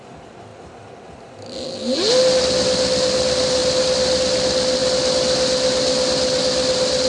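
250 W electric-scooter motor spinning test rotor blades. About one and a half seconds in it spins up with a whine that rises in pitch within half a second, then holds at one steady pitch over a loud hiss, and cuts off near the end.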